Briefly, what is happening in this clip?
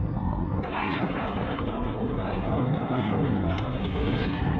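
Loud rushing water and wind buffeting a surfer's action camera, with surf and spray noise in the sea.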